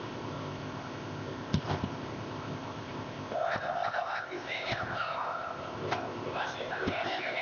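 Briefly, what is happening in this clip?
Football players' shouts echoing in a large indoor hall over a steady background rush.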